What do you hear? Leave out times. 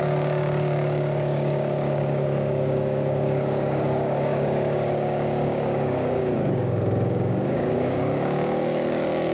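Engine of a full-size crew-cab 4x4 pickup revving up and held at high revs as the truck churns in deep mud with its wheels spinning.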